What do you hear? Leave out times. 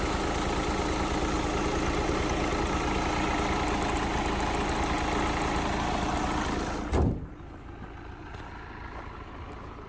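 Hyundai Avante's four-cylinder CRDi common-rail diesel engine idling steadily, heard from the open engine bay.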